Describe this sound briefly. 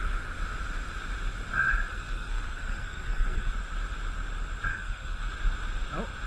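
Surf breaking and water washing around a wading angler.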